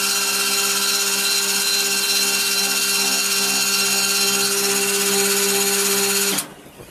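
Electric winch (drum) motor of a small goods lift running with a steady hum and whine, cutting off suddenly about six and a half seconds in.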